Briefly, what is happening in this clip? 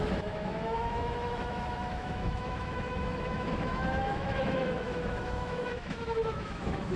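Electric chopper scooter's motor whining while riding, several steady tones whose pitch drifts slowly up and down with speed, over a steady low rush of wind and tyre noise on the wet road.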